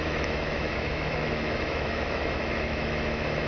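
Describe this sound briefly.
AR.Drone 2.0 quadcopter's four electric motors and propellers running, a steady whine and buzz over rushing noise, heard up close from the camera carried on the drone.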